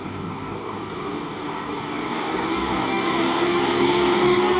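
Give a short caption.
Backhoe loader's diesel engine running hard as it works its front bucket.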